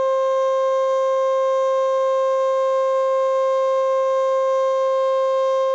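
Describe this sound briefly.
E.D. Bullard 3H27 outdoor warning siren sounding the steady Alert signal: one unbroken tone held at a level pitch, loud and rich in overtones.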